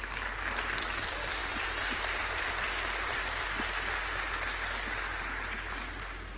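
Congregation applauding: a steady, even patter of many hands clapping that dies away near the end.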